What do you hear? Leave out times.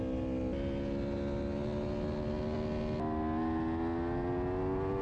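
Superbike engine heard from on board at track speed.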